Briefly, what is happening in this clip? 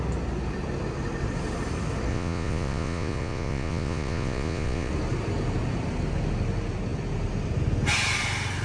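Large tour bus diesel engine running at close range.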